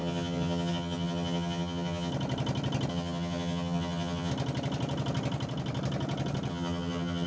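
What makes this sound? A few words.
boat engine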